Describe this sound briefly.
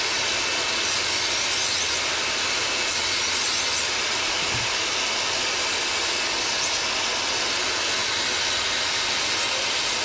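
Steady, loud roar of commercial kitchen equipment, with faint high whines.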